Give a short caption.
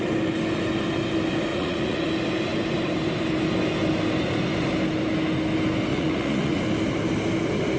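The four jet engines of a Boeing 747-400 air tanker running at taxi power as the airliner taxis past: a steady jet noise with high whining tones.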